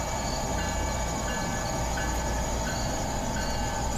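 HO model railroad layout with a train running: a steady hum, with a short chime-like ring repeating about every 0.7 seconds.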